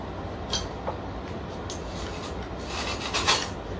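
Hands rummaging to fetch a guitar effects pedal: a few light clicks, then a longer scraping rustle about three seconds in, over a low steady hum.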